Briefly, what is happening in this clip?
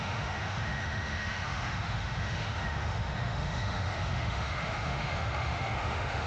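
Tupolev Tu-204 jet engines whining steadily at low power.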